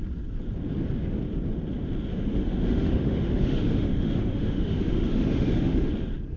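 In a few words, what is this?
wind noise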